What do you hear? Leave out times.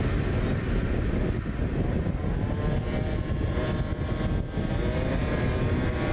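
Two-stroke Yamaha Aerox scooter engine, fitted with a DR70 cylinder kit and a Leovince TT exhaust, running at riding speed. Its pitch rises and falls with the throttle, over a steady rush of wind on the helmet-mounted camera.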